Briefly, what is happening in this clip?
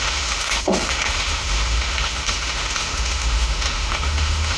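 An egg omelette with cheese, onion and tomato sizzling gently in a frying pan over a gas burner, with a soft, steady crackle.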